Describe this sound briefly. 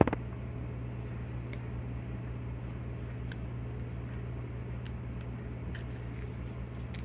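Clear plastic shrink wrap being peeled and torn off a small cardboard box, crinkling, with several sharp clicks and taps as the box is handled. A steady low hum runs underneath.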